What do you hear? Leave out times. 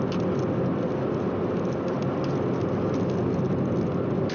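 Steady interior driving noise of a Chevrolet Spark cruising at highway speed, unchanging throughout.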